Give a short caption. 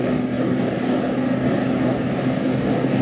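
Steady in-cabin drone of a car cruising on a paved highway: engine and tyre noise with a constant low hum.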